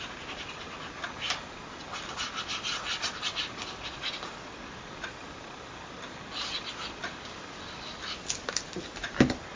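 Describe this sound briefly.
Paper and cardstock pieces being handled, glued and pressed together: soft, scratchy rustling and rubbing in several short spells, with a few light taps.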